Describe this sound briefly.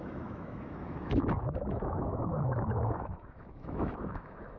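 Breaking wave's whitewater rushing over a surfboard at the water surface.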